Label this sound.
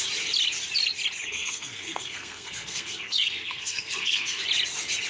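budgie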